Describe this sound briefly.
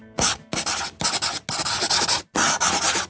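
Chalk writing on a blackboard: about nine short, scratchy strokes, each starting with a tap of the chalk, with brief pauses between them.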